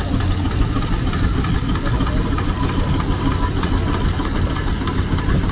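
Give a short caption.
Steam traction engine working under load as it hauls a loaded log trailer, with steam hiss over its steady exhaust beat.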